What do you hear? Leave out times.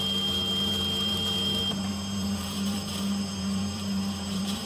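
Desktop CNC PCB milling machine (2020b) running: its spindle motor hums steadily while a V-bit engraving cutter traces the conductor outlines in copper-clad board, and the stepper motors whine as the head moves.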